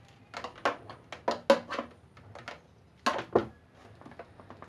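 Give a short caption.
Irregular knocks, clunks and clicks of a stand mixer's housing and power cord being handled and set in place on a workbench.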